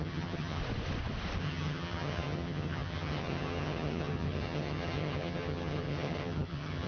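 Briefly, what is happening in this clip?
Small sea waves lapping at the shore, with steady wind rumbling on the microphone: a loud, unbroken rush of noise.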